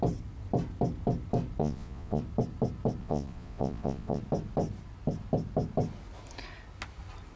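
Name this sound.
stylus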